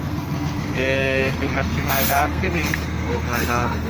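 People's voices in short spoken stretches, one a held tone about a second in, over a steady low rumble.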